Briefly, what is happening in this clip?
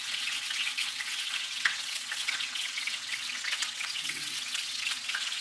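Salmon fillets frying in hot oil and melting butter in a cast-iron skillet: a steady, dense sizzle and crackle of spattering fat.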